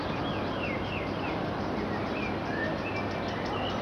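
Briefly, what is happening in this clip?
Outdoor city ambience: a steady wash of distant traffic noise, easing off slightly, with many small birds chirping throughout in short, high calls.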